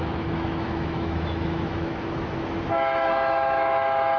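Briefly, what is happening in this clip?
Diesel freight locomotive approaching with its engine running.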